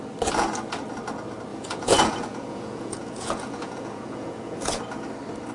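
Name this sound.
knife cutting watermelon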